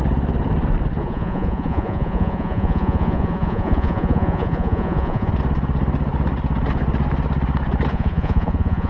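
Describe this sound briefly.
KTM enduro dirt bike engine running steadily under throttle as the bike rides a rocky trail, heard from the rider's helmet.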